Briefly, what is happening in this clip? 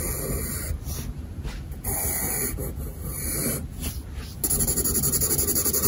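Wooden graphite pencil drawing on paper: short separate strokes scratching across the sheet.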